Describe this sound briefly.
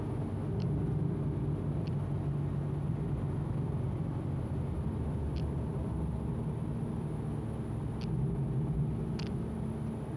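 Porsche 991.1 Carrera's flat-six engine heard from inside the cabin, its pitch rising and falling again and again through gear changes and corners, over steady tyre and road noise. A few sharp ticks stand out here and there.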